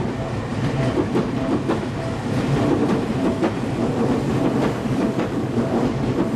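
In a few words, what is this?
train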